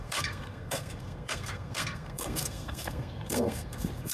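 Sneakered feet striking dirt and loose stones in an even series of sharp thuds, a little under two a second.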